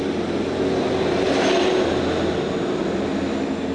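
Street traffic: a motor vehicle engine running close by, with a swell as a vehicle passes about two seconds in, then easing off.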